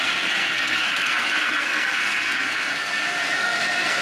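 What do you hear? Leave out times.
OO gauge model trains running on the track: a steady whine from the locomotive motors over the rumble of wheels on rail, the pitch drifting as the trains change speed.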